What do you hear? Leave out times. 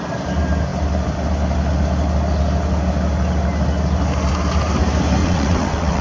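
Steady low rumble.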